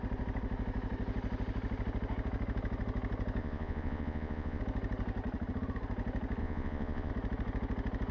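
BMW 650 GS single-cylinder engine running at a steady low speed, its firing pulses coming in an even, rapid beat.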